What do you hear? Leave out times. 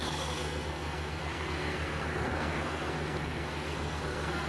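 Caterpillar crawler excavator's diesel engine running with a steady low hum as the bucket digs and scrapes through gravel.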